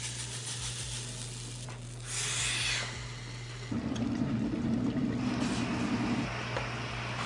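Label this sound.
electric kettle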